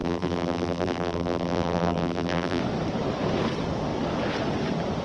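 Rain-swollen creek water rushing past, a steady, loud roar.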